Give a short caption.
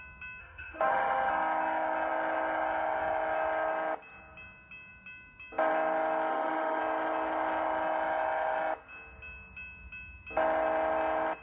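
A BNSF diesel locomotive's multi-chime air horn blows a run of long and short blasts in the grade-crossing pattern (long, long, short, long) as the freight train approaches the crossing.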